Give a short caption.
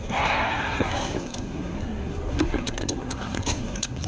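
Climbing and rigging hardware clinking and rattling as an arborist handles a rope and slings around a tree trunk.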